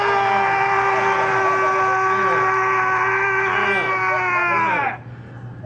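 A man letting out one long, high, held scream at a near-constant pitch, which cuts off suddenly about four and a half seconds in.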